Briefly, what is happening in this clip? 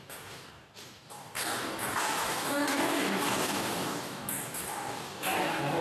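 Table tennis ball clicking off the bats and the table in rallies, with people talking over it.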